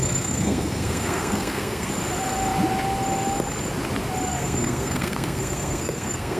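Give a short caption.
Steady outdoor rushing noise.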